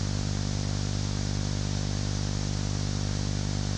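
Steady electrical hum with a stack of even overtones under a soft hiss: the noise floor of the launch commentary audio channel between announcements, with no rocket sound heard.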